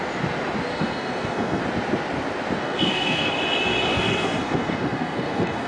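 Elevated rubber-tyred metro train running on its concrete guideway: a steady, dense running noise. A brief high whine of several close tones sounds about halfway through.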